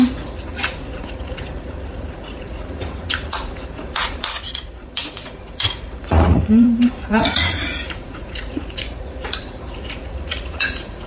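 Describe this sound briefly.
Metal spoon clinking and scraping against a small ceramic bowl while eating.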